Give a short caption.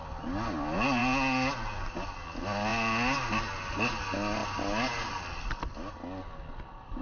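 KTM 150 two-stroke dirt bike engine revving up and falling back again and again as it is ridden.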